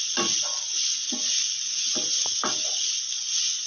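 Wooden spatula stirring and scraping grated coconut and shallots around a non-stick pan, in irregular strokes, over a steady sizzle of frying.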